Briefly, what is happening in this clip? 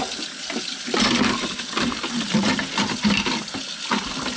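Kitchen tap running into a sink while dishes are rinsed, with frequent clinks and clatter of dishes being handled under the stream.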